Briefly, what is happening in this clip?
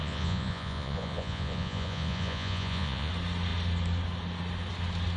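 Kubota DC-70 Plus rice combine harvester running steadily as it cuts rice, its diesel engine giving an even, unbroken low drone.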